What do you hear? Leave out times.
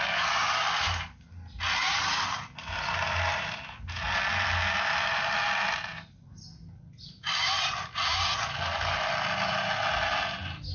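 Toy dump truck's small electric motor and plastic gears whirring as the dump bed tilts up, stopping and starting several times with short pauses.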